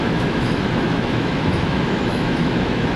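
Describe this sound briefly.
Electric train running at speed, heard from inside the carriage: a steady rumble of wheels on rails with a faint steady high tone over it.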